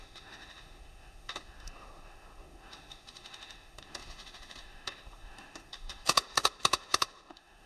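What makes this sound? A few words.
paintball marker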